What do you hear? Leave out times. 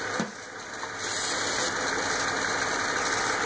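1995 Ford Mustang's 3.8-litre V6 idling while brake parts cleaner is sprayed at the PCV valve hose in several short hissing bursts. The engine is at a lowered idle because the cleaner is drawn in through a vacuum leak at the PCV hose.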